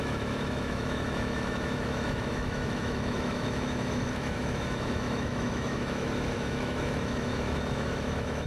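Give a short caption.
ATV engine running steadily at cruising speed, heard from the rider's seat, with low rumble from the ride.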